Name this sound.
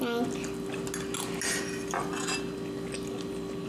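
cutlery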